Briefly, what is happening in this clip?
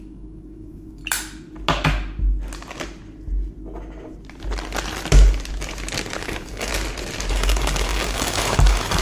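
A few sharp knocks and clicks.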